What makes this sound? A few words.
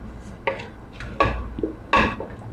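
pouring water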